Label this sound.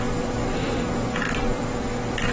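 computer keyboard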